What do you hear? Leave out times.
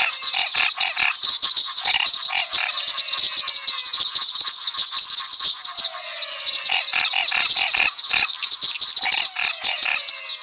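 A chorus of frogs and insects: a steady high-pitched trill throughout.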